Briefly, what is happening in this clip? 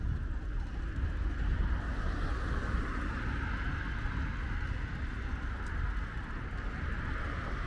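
Car traffic passing on the road alongside.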